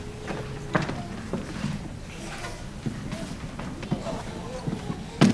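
Scattered knocks and clicks of equipment being handled and set up on a stage, under faint low voices, with one louder thump near the end.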